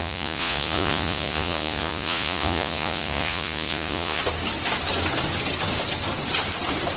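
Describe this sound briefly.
Automatic wire-crimping and plug-insertion machine running: a dense, steady mechanical clatter of many irregular clicks and knocks over a low hum.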